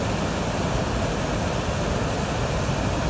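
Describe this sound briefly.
Large waterfall in flood, a broad torrent of muddy water pouring over a rock ledge onto boulders: a steady, loud rushing of falling water that does not change.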